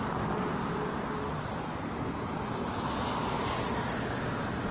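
Steady traffic noise from a city street.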